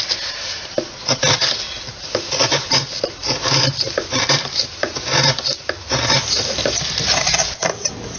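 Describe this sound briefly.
Hand carving tool cutting into soft ayous wood: a rapid, irregular run of small scraping and chip-snapping clicks as the blade takes off shavings.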